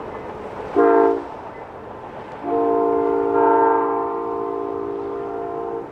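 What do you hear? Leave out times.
Amtrak California Zephyr's double-deck passenger cars rumbling and clacking over the rails as the train moves away.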